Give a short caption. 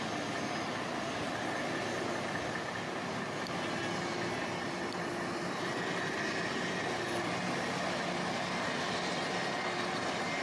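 Boeing 747's jet engines running at low thrust as the airliner taxis, a steady loud noise with faint steady tones running through it.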